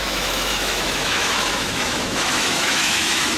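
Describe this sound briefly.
Loud, steady jet noise from a landing Boeing 737-800, its CFM56-7B turbofan engines running as the airliner rolls out on the runway just after touchdown.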